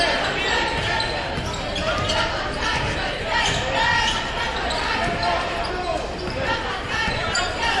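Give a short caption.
A basketball dribbled on a hardwood gym floor, repeated knocks, over the continuous chatter of a crowd of spectators echoing in the gym.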